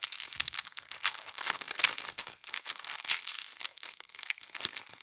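Foil wrapper of a Pokémon TCG Evolutions booster pack crinkling in a dense, irregular run of crackles as hands handle and open it.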